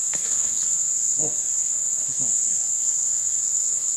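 Steady, high-pitched insect drone, one unbroken shrill tone that holds level throughout.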